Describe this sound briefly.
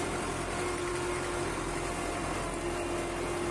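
Fiat 640 tractor's four-cylinder diesel engine running steadily under load while pulling a plough through the soil.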